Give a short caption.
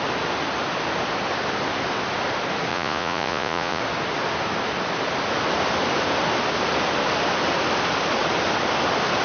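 Rushing water of a fast stream running open under shelves of ice and icicles: a steady, even rush.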